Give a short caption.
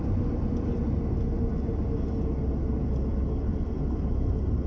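Car driving along a paved road.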